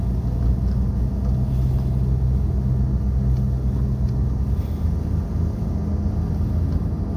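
Heavy diesel truck engine running steadily at an even pitch, with strong wind buffeting the microphone.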